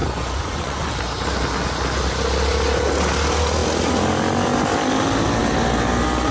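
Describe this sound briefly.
Honda CRF450R dirt bike's single-cylinder four-stroke engine being ridden and revved, its pitch rising and falling through the gears.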